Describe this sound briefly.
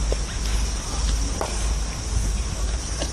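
Outdoor cricket-nets ambience with a few sharp knocks of a cricket ball on a bat.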